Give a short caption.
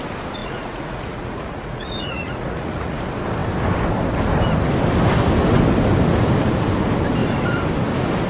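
Ocean surf.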